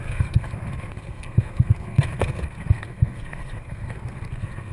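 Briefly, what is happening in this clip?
Mountain bike ridden fast over a rough dirt trail: wind buffeting the microphone.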